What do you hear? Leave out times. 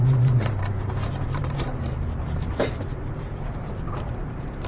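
Small metal clicks and knocks from carburetor parts being handled and fitted together by hand.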